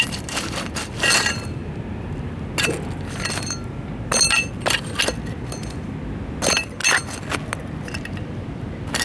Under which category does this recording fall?
Sound effects > Other